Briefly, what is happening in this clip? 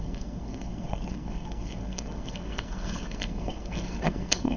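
A person chewing a mouthful of pizza close to the microphone.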